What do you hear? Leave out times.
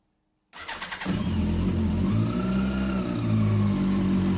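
1998 Yamaha R1's inline-four engine cold-started.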